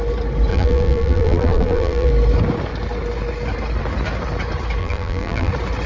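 Tata 1109 truck's diesel engine running under load, heard from inside the cab while driving, with road rumble. There is a short knock about two and a half seconds in, as the gear lever is worked. The engine is running steadily, without jerking or cutting out.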